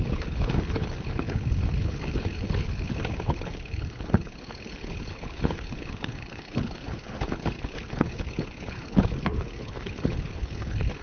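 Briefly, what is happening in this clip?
Mountain bike riding down a rough, rocky trail: tyres rolling and crunching over stones and dirt, with frequent sharp knocks and rattles from the bike as it hits bumps.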